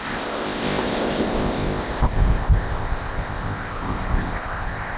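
Small waves breaking and washing over a pebble beach, a steady hiss of surf. A single sharp click comes a little over two seconds in, and wind rumbles on the microphone from then on.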